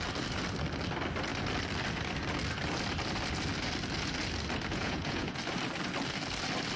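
Hail pelting down thickly onto the ground and parked cars: a dense, steady clatter of countless small impacts.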